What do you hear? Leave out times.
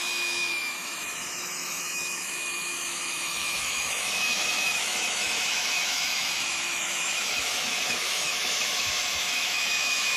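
Hecht 745 corded electric tiller running under load, its tines churning through garden soil. It makes a steady high whine over a rough churning noise that swells and eases a little as the machine bites and is pulled back.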